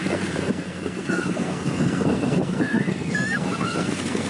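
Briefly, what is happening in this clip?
Steady engine drone from a small vehicle towing a sled over snow, with the sled scraping and hissing across the snow and a few short high-pitched cries.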